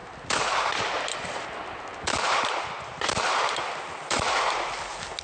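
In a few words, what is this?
revolver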